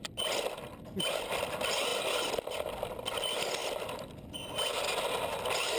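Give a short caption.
Radio-controlled car driving across loose wood-chip mulch, its tyres churning and flinging the chips, a loud scraping rattle that comes in stop-start runs with a few short breaks.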